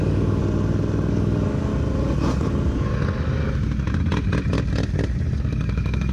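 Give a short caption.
ATV engines running steadily at low revs.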